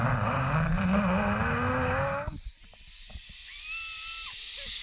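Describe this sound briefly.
Zipline trolley pulleys running along the steel cable: a whine that climbs in pitch as the riders pick up speed, under loud wind rushing over the camera microphone.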